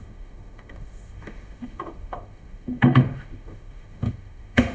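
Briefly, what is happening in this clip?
Scattered clicks and knocks as LED dance floor panels are handled, fitted with connectors and pushed together edge to edge.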